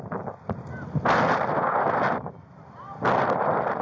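Two loud rushing bursts of noise on a body-worn camera's microphone, each about a second long and starting about two seconds apart.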